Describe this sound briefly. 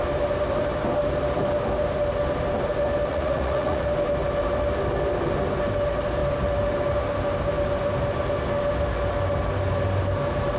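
Berlin U-Bahn G1/1E train running at steady speed through a tunnel, heard from inside the car: a continuous rumble of wheels on rails with a steady whine over it.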